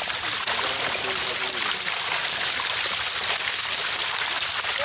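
A mass of small fish thrashing and splashing in shallow water in a net, a continuous dense patter of small splashes.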